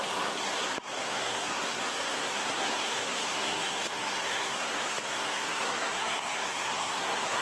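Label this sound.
rain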